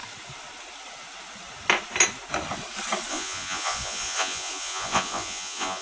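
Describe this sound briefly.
Chopped onions and spices frying in oil in a nonstick pan, sizzling steadily.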